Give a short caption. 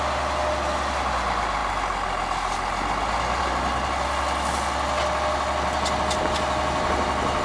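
International Harvester tractor engine running steadily and growing louder as the loader tractor brings a round bale close.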